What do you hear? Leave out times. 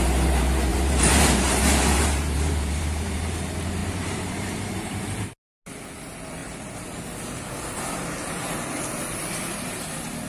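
Tour bus's multi-tone telolet horn playing a short stepping tune over its diesel engine, which fades as the bus pulls away.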